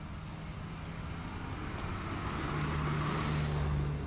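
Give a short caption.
Road traffic heard from the roadside: a steady engine and tyre rumble as cars go by.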